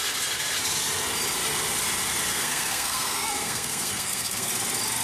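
Small commuter motorcycle engines running loudly as the bikes pull away.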